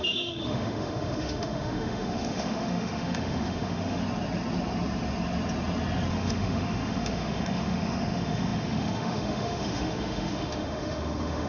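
Steady background noise of a busy roadside food stall, with traffic going by and faint clicks of utensils. A short ringing metallic clink sounds just after the start.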